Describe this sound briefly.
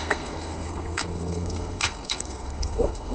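Dry deadwood branches knocking and clattering against each other and the trailer as a long branch is carried over and laid on the load.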